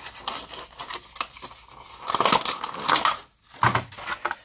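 Cardboard toy box and the plastic packaging inside it being torn open and crinkled by hand, in a series of short, irregular rips and rustles with brief pauses between them.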